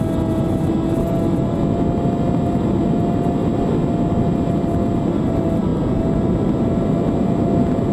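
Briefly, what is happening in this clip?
Motor and propeller of the camera-carrying aircraft running steadily in flight, a whine under heavy wind rush.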